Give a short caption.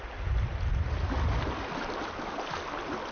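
Fast river water rushing and slapping around a canoe, with scattered short splashes and knocks.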